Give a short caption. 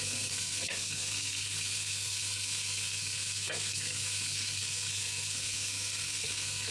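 A steady low hum.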